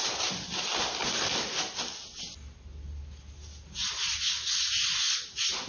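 Plastic cling film crinkling and rustling as it is peeled off a block of dough. After a short lull comes softer brushing and rubbing as a hand dusts flour over the dough.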